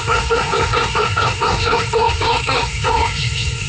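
A bird calling faintly: a fast, even run of short repeated notes, about five a second, that stops a little over two and a half seconds in.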